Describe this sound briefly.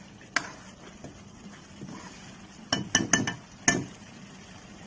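Onion-tomato masala sizzling in a metal kadhai just after water has been added.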